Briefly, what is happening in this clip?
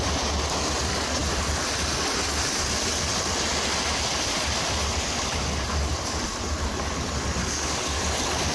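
Sea waves washing steadily against the rocks of a breakwater, with wind rumbling on the microphone.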